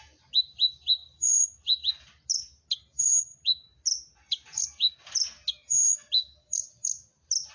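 Male purple-throated sunbird (kolibri ninja) singing: a fast, unbroken run of short, high-pitched chirps, about three or four a second, alternating between a higher and a lower note.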